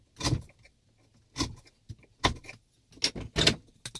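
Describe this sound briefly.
Hand tools cutting beech wood. First come scattered sharp chisel clicks and taps.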